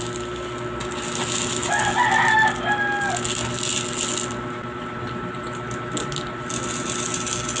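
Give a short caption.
Raw medium-grain white rice crunched between the teeth in sharp, uneven cracks, the grains hard but not so crunchy.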